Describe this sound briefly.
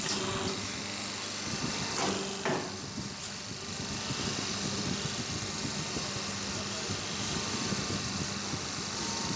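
Semi-automatic hydraulic double-die paper plate machine running with a steady hum, with a few sharp knocks and clatter of its dies and paper sheets during pressing.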